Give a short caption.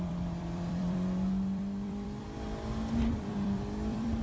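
Turbocharged Honda Civic engine pulling hard under about 14 psi of boost, heard from inside the cabin.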